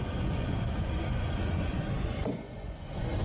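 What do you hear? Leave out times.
Cabin noise of a truck creeping along a rough dirt trail: a steady engine and road rumble.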